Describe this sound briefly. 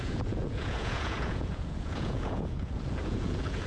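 Heavy wind rumble on the microphone during a fast ski and splitboard descent.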